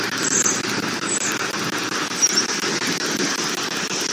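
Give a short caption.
Steady outdoor background noise.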